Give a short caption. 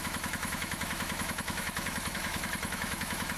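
Small single-cylinder water-cooled diesel engine running steadily while driving a generator head, a continuous fast, even firing beat.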